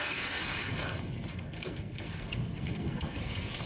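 Heard from inside a car's cabin: a short whoosh of noise about a second long at the start, then a low steady car hum with a couple of faint clicks.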